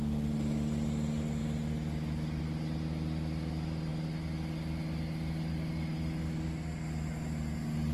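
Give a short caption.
Truck engine heard from inside the cab, running steadily under load on a mountain climb.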